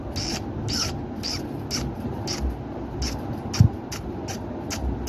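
A run of short, scratchy rasping noises, two or three a second, as a finger strokes the head of an angry, open-beaked Indian ringneck parakeet.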